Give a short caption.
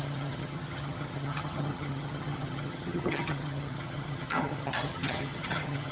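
Steady low hum of kitchen machinery, with a few sharp metallic clicks and clanks of tools and equipment around a commercial waffle iron.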